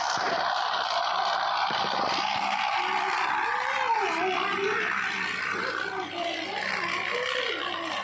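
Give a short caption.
Battery-powered toy train running on plastic track.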